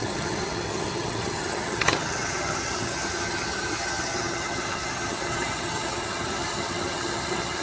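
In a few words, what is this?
room noise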